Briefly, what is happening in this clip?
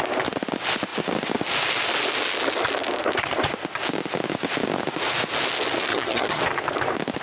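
Aerial fireworks display.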